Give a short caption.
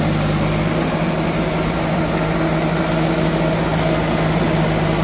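Diesel engine of a heavy farm or construction machine running steadily.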